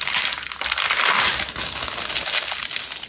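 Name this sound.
paper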